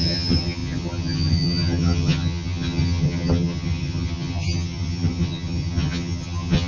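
Express passenger train rolling on the rails: a steady low rumble with irregular wheel knocks and a thin high wheel squeal now and then. There is a short high hiss about four and a half seconds in.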